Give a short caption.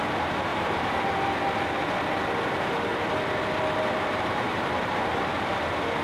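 Diesel railcar idling: a steady, unchanging engine noise.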